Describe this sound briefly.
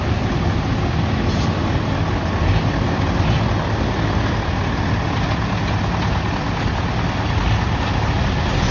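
Diesel engine of a Mercedes-Benz tractor unit running steadily at low revs as the truck manoeuvres slowly in reverse toward a trailer for coupling. A few brief sharp high sounds come and go over it.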